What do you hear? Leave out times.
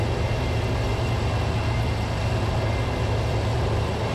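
New Holland TX67 combine harvester running steadily while harvesting corn: an even, low diesel engine hum with faint steady higher tones from the machine.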